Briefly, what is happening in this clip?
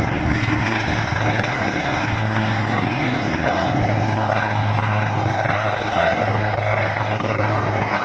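The twin Pratt & Whitney R-1830 radial engines of a PBY Catalina flying boat running hard on its takeoff run across the water and climbing away.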